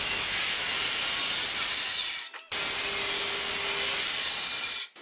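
Handheld circular saw running and cutting through 18 mm plywood along a guide track. The sound breaks off abruptly for a moment about two and a half seconds in, then goes on until it stops sharply near the end.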